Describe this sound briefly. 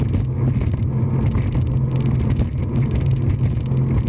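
Speedboat running fast: a steady, loud engine drone with wind rushing over the microphone.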